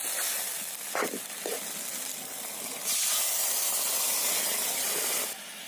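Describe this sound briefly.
Frying sizzle in an aluminium kadai as sliced tomatoes go in among the fish and capsicum, with a metal spoon scraping and clinking against the pan while stirring.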